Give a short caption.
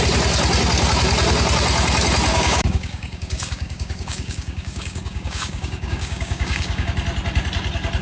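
Small tube-well pump engine running steadily with a fast, even thumping.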